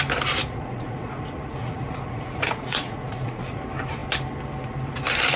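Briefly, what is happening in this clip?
Two spells of rapid light tapping on a computer keyboard.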